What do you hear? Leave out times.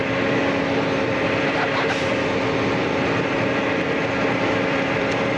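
Steady diesel engine and machine hum of a John Deere 4830 self-propelled sprayer running in the field, heard from inside the cab, with an even droning tone throughout.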